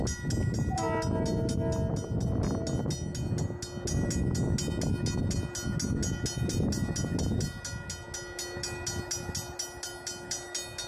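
Multi-note air horn of an approaching Metro-North train led by a Shoreliner cab car: one chord-like blast of about two seconds, a second into the clip. Under it, a rapid, steady ringing of a crossing bell, and a rough low rumble that fades out about two-thirds of the way through.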